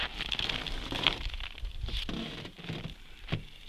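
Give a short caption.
Rustling and crackling of a winter suit and gloves as an angler handles a small caught perch in his hands, with scattered small clicks.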